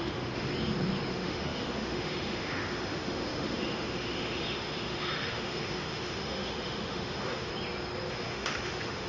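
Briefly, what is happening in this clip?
Outdoor ambience.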